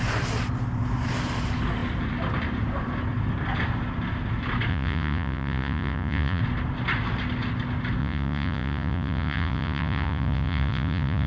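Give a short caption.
A steady low motor-like hum, with scattered light clicks and short patches of hiss.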